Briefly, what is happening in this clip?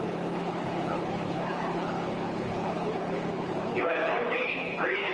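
Tractor engine idling steadily, with a murmur of crowd chatter over it.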